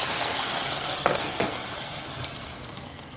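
Green beans and potatoes in oil in a stainless steel skillet sizzling as a cup of water hits the hot pan, the hiss fading steadily as the water cools the pan. A few light clicks of a wooden spoon against the pan come about a second in and again near the end as the vegetables are stirred.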